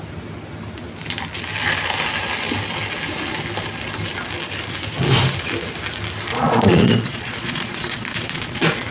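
Dosa batter sizzling faintly on a hot griddle, starting about a second in as the batter is poured. Two dull knocks come near the middle, the second the loudest, followed by a few small clicks.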